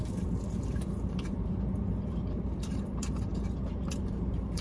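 Biting into and chewing a crispy fried chicken wing: a few short, scattered crunches over a steady low hum inside a car cabin.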